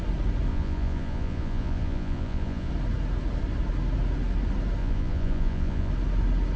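A steady low rumble inside a parked car, with no distinct strokes or changes.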